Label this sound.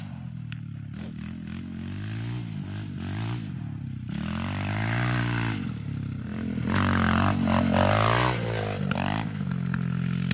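dirt bike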